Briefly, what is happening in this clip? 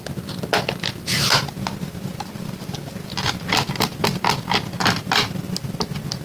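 Stampin' Up! Balmy Blue ink pad patted onto a stamp held in a Stamparatus to ink it: irregular light taps and clicks of the pad's plastic case.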